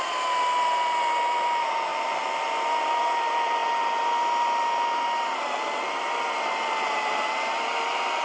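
CAT 60V brushless battery chainsaw cutting through a dry cherry log about 12 inches thick: a steady high electric whine over the rasp of the chain in the wood, sagging slightly in pitch under load midway. Near the end the whine rises briefly as the chain breaks through, then stops.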